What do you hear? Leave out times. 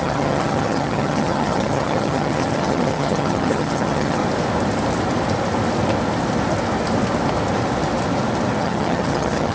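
Steady rain, an even hiss with scattered sharp ticks of single drops.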